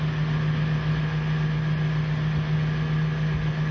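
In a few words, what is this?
boat engine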